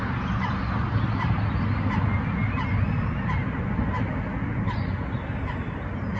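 Geese honking now and then, short calls scattered through, over a steady low rumble.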